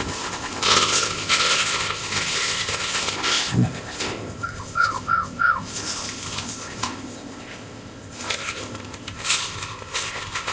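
Mixed pigeon feed grain poured from a small plastic cup into a long plastic trough feeder, the seeds rattling and hissing onto the plastic in two pours, the second starting about eight seconds in. About five seconds in, a bird gives four quick chirps.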